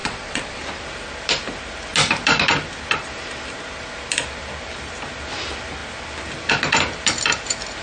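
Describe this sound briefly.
Metal clicks and clinks in irregular clusters as an Incra 1000HD miter gauge's bar is handled on a steel table saw top and its rear fit-adjustment screws are turned.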